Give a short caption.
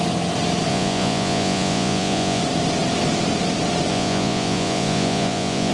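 Piper Warrior's four-cylinder Lycoming engine and propeller running at a steady, unchanging pitch, heard from inside the cockpit as a constant drone.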